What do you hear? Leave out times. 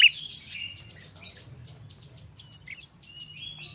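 Caged prenjak kepala merah (red-headed prenjak) singing.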